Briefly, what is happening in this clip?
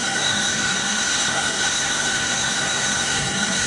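CH-47 Chinook helicopter's twin turboshaft engines and drive system running steadily on the ground, heard from inside the open-ramp cargo cabin: a loud, unbroken turbine whine with several high steady tones over a low rumble.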